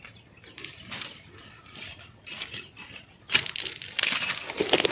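Dry bamboo leaves and stems rustling and crackling as hands work at the base of a bamboo clump, breaking off bamboo shoots. Faint at first, then a sharp crack about three and a half seconds in, followed by denser crackling.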